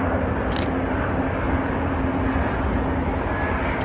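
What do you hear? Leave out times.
Distant Airbus A350-900 with Rolls-Royce Trent XWB engines on final approach to touchdown: a steady engine hum over a broad rumble of road traffic, with a few sharp high ticks.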